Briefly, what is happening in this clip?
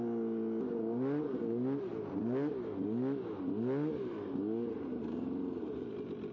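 Snowmobile engine revving up and down again and again as the sled is worked through deep snow.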